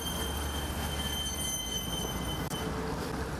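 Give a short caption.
Steady roar of heavy multi-lane highway traffic passing close by.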